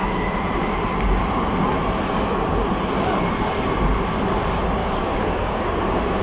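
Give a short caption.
Docklands Light Railway B07 stock train running, heard from inside the car: a steady rumble and rush of the wheels on the track.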